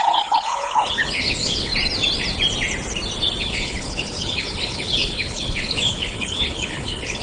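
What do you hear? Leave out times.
Forest bird chorus.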